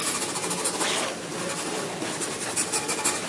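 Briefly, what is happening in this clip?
TWSBI Diamond 530 fountain pen's nib scratching across a sheet of paper in quick, irregular strokes: a test scribble to check that the pen still writes after being dropped.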